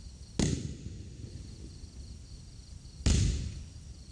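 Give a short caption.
A 500-gram consumer firework cake firing its aerial shells, which burst in five sharp, loud bangs with rolling echoes.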